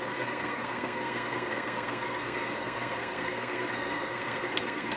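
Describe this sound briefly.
Wood lathe motor running steadily with an even multi-tone hum as a snakewood pen barrel spins on its mandrel under hand sanding.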